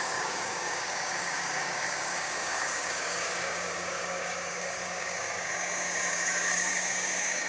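Altai 900 band sawmill running: a steady whirring hiss with a faint low hum underneath.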